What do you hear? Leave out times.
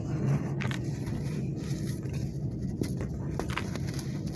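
Hands crumbling clumps of dry sand and letting the grains trickle through the fingers: soft grainy crunching with scattered sharper crunches.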